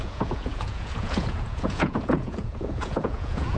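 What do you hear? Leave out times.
Wind buffeting the microphone over waves washing and splashing against a low wooden pier.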